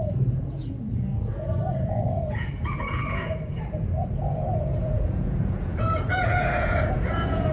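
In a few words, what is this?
dove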